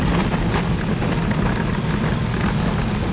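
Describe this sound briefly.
ATV (quad bike) engine running steadily while riding.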